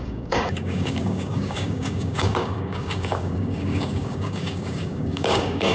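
Footsteps of sneakers on a laminate floor: scattered soft steps, with two sharper knocks near the end, over a low steady hum.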